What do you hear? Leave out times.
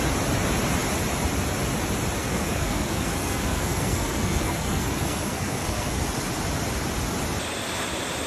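Floodwater rushing in a muddy torrent.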